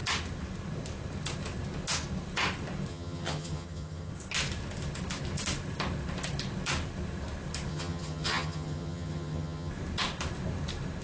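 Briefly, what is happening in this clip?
Wood fire crackling in a fireplace: irregular sharp pops and snaps, a few at a time with pauses between, over a steady low rumble.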